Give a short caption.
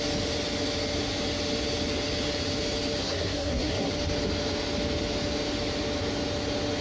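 Locomotive approaching slowly.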